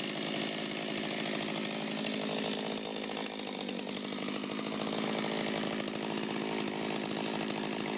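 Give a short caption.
Stihl 034 AV two-stroke chainsaw running.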